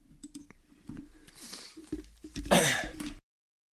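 A few faint computer mouse clicks, then a man clears his throat near the end, and the sound cuts off suddenly.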